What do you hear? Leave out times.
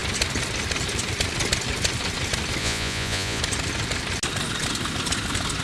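Yoshida Type D 2.5 hp single-cylinder stationary oil engine running steadily under load, belt-driving a straw rope making machine whose gears and twisting head turn with it.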